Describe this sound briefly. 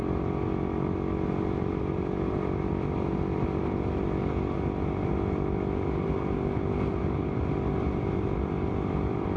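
Motorcycle engine running steadily at cruising speed, with a rushing noise underneath.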